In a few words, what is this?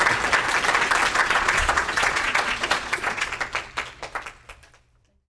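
audience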